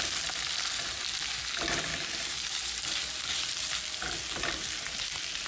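Onions and ginger-garlic paste frying in oil in a pan, a steady sizzle. It is stirred, with a couple of faint brief knocks about two seconds and four and a half seconds in.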